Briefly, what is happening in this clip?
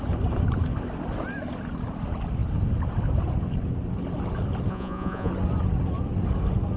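Beach ambience: a steady low hum and rumble with faint distant voices calling out now and then.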